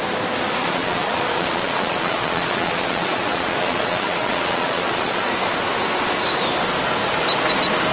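Steady outdoor background hiss with faint, regularly repeating high insect chirps.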